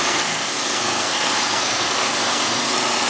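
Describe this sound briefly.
An engine running steadily, with a constant loud hiss of street noise over it.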